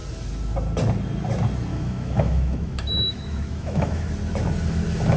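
Motorised treadmill running at slow walking speed: a steady low motor hum with footsteps thudding on the belt about every two-thirds of a second. A short high beep sounds a little after two and a half seconds in.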